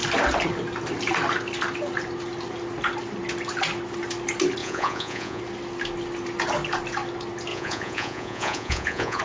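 Water splashing and sloshing in a shallow bathtub as wet puppies are handled and washed by hand, in irregular small splashes over a steady low hum.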